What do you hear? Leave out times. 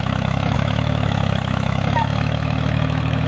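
Tractor engine running steadily at idle.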